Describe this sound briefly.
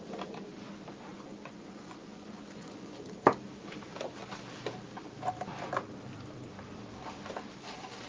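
Hands fitting a mahogany guitar neck into the neck pocket of a mahogany SG Junior body.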